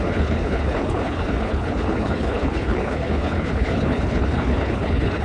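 KiHa 85 series diesel railcar moving slowly on a shunting run, its diesel engines a steady low rumble.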